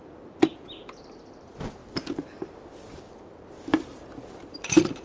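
A few sharp knocks and taps, spaced irregularly, with the loudest near the end, over faint high chirping of night insects.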